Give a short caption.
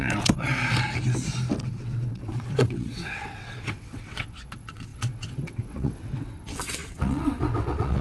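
Keys jangling and clicking handling noise inside a semi-truck cab, over the low hum of the truck's running engine.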